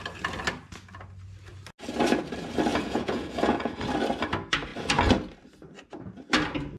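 Handling noise of work on the tractor: irregular rubbing, rustling and light knocks against plastic and metal, cutting off suddenly about six and a half seconds in.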